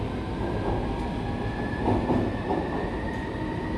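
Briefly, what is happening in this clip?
Alstom C830 metro train accelerating away from a station, heard inside the motor car. The traction motors whine in several tones that climb steadily in pitch over a constant low rumble of the running gear.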